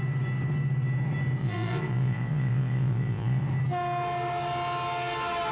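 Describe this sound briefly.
Metrolink commuter train's locomotive horn sounding a long blast, a short one and another long one as a multi-note chord over the diesel's steady drone, while the grade-crossing warning bell rings.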